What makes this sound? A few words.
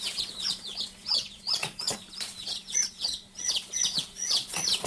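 chick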